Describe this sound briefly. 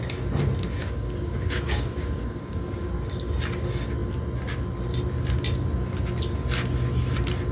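A knife cutting into a green banana stalk to separate the hands from the bunch. It makes irregular crisp cutting and cracking sounds over a steady low background hum.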